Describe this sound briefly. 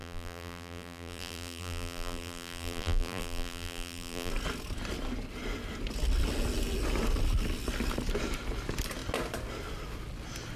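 Niner Jet 9 RDO mountain bike rolling along dirt singletrack.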